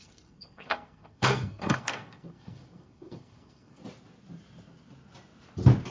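A heavy thump about one and a half seconds in, quickly followed by two or three lighter knocks, then another loud thump near the end.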